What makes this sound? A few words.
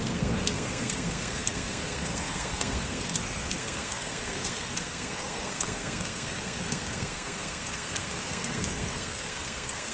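rain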